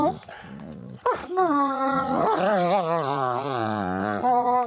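German Shepherds play-wrestling, one giving long, wavering growls and whines that rise and fall in pitch. After a short growl at the start and a quieter second, one long drawn-out vocalization runs for over three seconds.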